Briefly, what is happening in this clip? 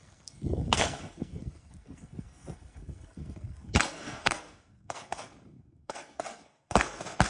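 A string of about twenty gunshots at uneven spacing, some in quick pairs, as a shooter works through a 3-gun stage.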